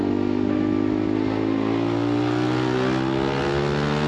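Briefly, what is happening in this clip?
TVS Apache RR310's single-cylinder engine through a full-system LeoVince exhaust, on the move and pulling steadily with a slowly rising note.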